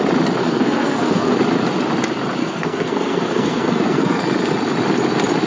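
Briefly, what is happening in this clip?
Electric ride-on toy pickup truck driving on pavement: a steady rolling noise from its motor and hard plastic wheels, with a few faint clicks.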